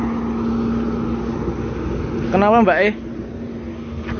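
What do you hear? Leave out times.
Motor vehicles on a highway: a steady engine hum with swells as traffic passes, and indistinct voices.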